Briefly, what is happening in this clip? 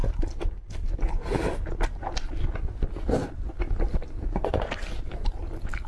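Close-miked eating sounds: chewing and biting into food, a dense run of irregular short clicks and crackles.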